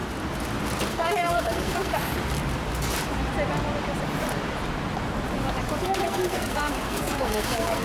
Tokyo, Sotokanda - toast place
customers waiting for their orders in front of the place. every once in a while a waitress walks out of the place and shouts out the order number. sounds of the grills in the background coming from inside of the fast food joint. one of the main streets. motorcycle roar inevitable.